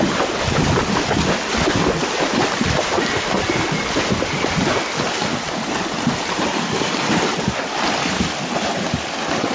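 Horses' hooves splashing steadily through shallow creek water, with wind buffeting the microphone.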